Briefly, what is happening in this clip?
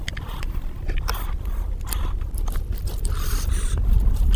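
Close-miked chewing, biting and wet mouth sounds of a person eating rice and curry, with sticky scraping sounds of fingers mixing rice and gravy.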